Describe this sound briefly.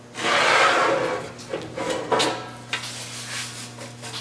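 Metal waste collection bin of an SEM Model 2-SSD disintegrator being pulled out of its cabinet.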